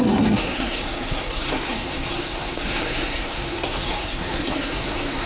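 Bruhm front-loading washing machine: a loud steady machine hum stops suddenly about half a second in, just after a click from its control-panel button, leaving a faint steady hiss of water.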